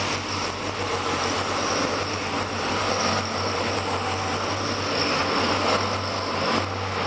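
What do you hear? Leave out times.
Irish Rail diesel multiple-unit train passing over a level crossing.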